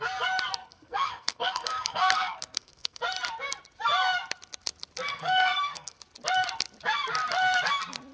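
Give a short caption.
Muscovy duck pecking and nibbling at a rubber Croc clog, heard as scattered sharp clicks, while poultry give repeated short honking calls.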